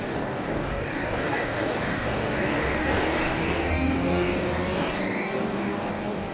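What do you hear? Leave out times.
A large vehicle, most likely a train, running.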